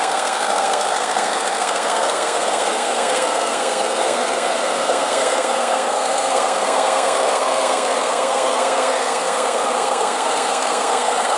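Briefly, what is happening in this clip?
Mahindra tractor's diesel engine running steadily under load with a clattering knock, as the cage wheels churn the tractor through a flooded paddy during puddling.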